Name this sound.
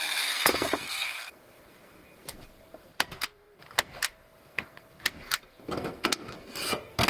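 power tool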